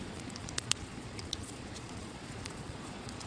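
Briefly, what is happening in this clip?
Wood campfire crackling.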